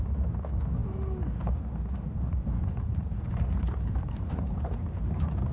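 Truck driving over a rough dirt ranch track: a steady low rumble with frequent irregular knocks and rattles from the bumps.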